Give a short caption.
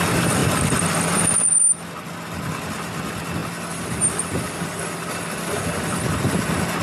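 Metal lathe running with a steady hum while a carbide cutting tool turns a steel workpiece, the tool cutting continuously.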